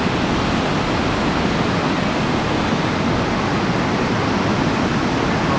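Ocean surf making a steady, even rushing noise, with wind mixed in.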